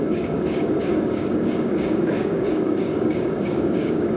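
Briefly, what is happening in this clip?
Hand hammer forging red-hot stainless-steel bar stock on an anvil, drawing the chopstick tip to a round taper.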